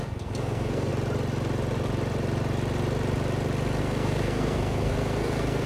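Motorbike engine running steadily while riding along at an even speed.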